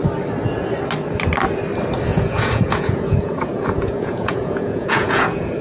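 Handling noise from an indoor TV antenna and its coiled cable: a few sharp clicks and light knocks, three in quick succession about a second in, with soft scuffs and rustles in between.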